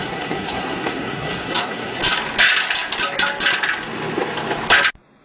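Popcorn popping in an electric popcorn popper under a clear dome lid: about ten sharp pops over a steady hiss, cut off abruptly about four and a half seconds in.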